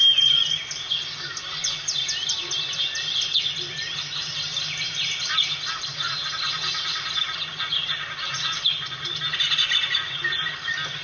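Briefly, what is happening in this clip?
A chorus of small songbirds chirping and trilling, many short calls overlapping, over a steady low background noise.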